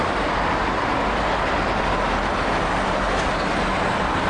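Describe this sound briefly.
Sanyo Electric Railway commuter train running past along the station track, wheels rumbling on the rails.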